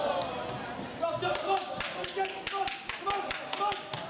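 Shouting voices on a football pitch during play, joined about one and a half seconds in by a fast, even run of sharp taps or claps, about five a second.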